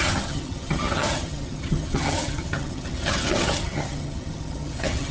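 Spatula folding whipped egg whites into cocoa cake batter in a plastic bowl: soft, irregular squishing of the wet batter with light scrapes and taps against the bowl.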